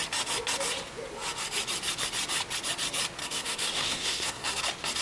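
Hand nail file rasping quickly back and forth over a cured gel nail overlay, several short even strokes a second, with a brief pause about a second in. This is the final hand-filing of the built-up modelling gel.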